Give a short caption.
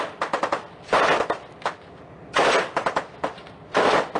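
A steady rumble.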